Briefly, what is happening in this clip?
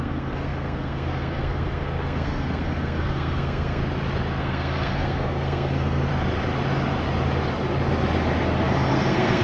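BNSF freight train's lead diesel locomotives passing close by, their engines' low drone growing louder as they near.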